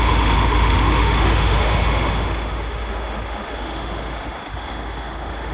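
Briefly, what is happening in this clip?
DAF XF 105 tractor unit's 12.9-litre PACCAR MX six-cylinder diesel idling steadily.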